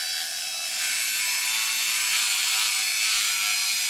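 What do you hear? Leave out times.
Handheld rotary tool spinning a small polishing bit loaded with paste against the metal recess of a lighter.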